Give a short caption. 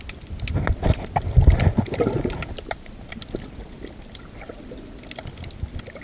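Muffled water noise picked up by a camera held underwater while snorkelling.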